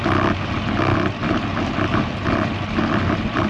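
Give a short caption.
Wind rushing over the microphone and the tyres of a road bike rolling on the bridge deck, with short knocks as the wheels cross the joints in the deck.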